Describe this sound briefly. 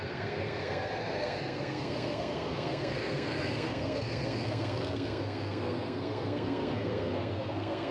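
A pack of Sportsman dirt late models with 602 crate V8 engines racing together, a loud, steady, unbroken engine drone from the whole field.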